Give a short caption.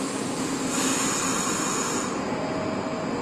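Subway train standing at the platform, its equipment running with a steady hum and hiss.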